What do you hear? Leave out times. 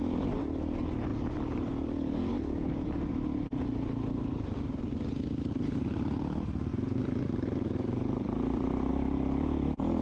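Dirt bike engine running under way on a rough trail, heard close up from a camera on the bike.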